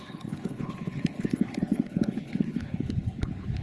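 Hoofbeats of a barrel-racing horse galloping flat out on a sandy dirt arena: a quick, uneven run of dull thuds that is loudest between about one and three seconds in.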